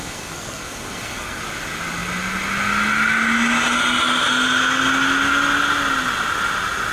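A car driving past, swelling and fading over a few seconds. Its engine hum rises slightly in pitch as it approaches and drops as it goes by, over the hiss of its tyres on the road.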